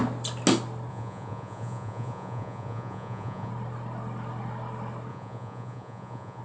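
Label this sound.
handling noise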